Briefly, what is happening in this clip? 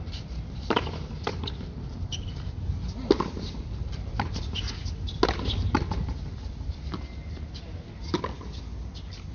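A frontón a mano rally: a hard handball smacked by bare hands and rebounding off the concrete walls and floor, giving sharp smacks at irregular intervals.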